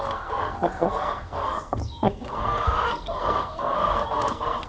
Recorded inside the chicken coop while the birds wander about pecking food and socialising. I used 2x Sennheiser MKH 8020s and a Mix Pre 6 II .
England, United Kingdom, 6 April, ~12:00